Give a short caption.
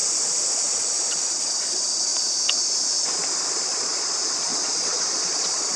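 Steady high-pitched drone of insects over the rushing of a forest stream, with a few faint ticks scattered through it.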